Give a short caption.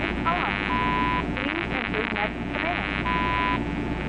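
Static hiss with bursts of crackling heard over a 900 MHz cordless phone handset, a sign of radio interference on the cordless link.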